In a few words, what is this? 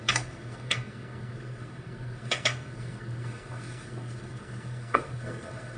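mixing bowl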